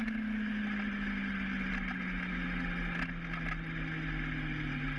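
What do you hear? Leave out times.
Honda Hornet inline-four motorcycle engine.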